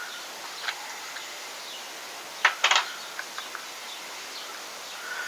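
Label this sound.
frying food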